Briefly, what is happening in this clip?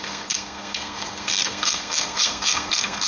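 A ratchet wrench clicking as it runs down the countersunk screw that holds a new brake disc to the hub.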